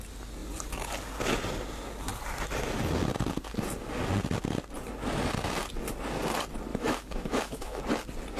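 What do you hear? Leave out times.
Compacted purple shaved ice being eaten close up: fingers first scrape and break chunks out of the block.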